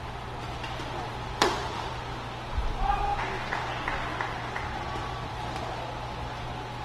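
Badminton play in a hall: a single sharp racket strike on the shuttlecock about one and a half seconds in. It sounds over a steady hum of hall noise with voices, and a few short squeaks and clicks follow about three to four seconds in.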